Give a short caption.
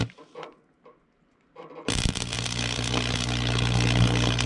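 Stick welding on the sawmill's steel frame: the arc crackles with a steady buzz.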